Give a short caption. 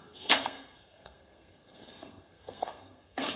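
Metal spoon scraping and stirring dry semolina in an aluminium pan as it roasts in ghee: a few separate scrapes.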